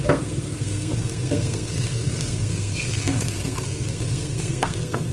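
Oyster mushrooms and shallots sizzling steadily in olive oil in a nonstick frying pan, with a few short scrapes and clicks as a slotted spatula stirs them.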